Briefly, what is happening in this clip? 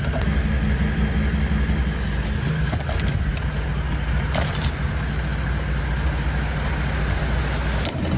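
A bicycle rolling over brick paving.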